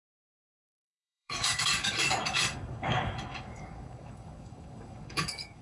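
Silence, then a quick run of sharp tableware clinks, like china and cutlery knocking together. Quiet room tone follows, with a couple of lighter clicks, and a low steady room hum comes up near the end.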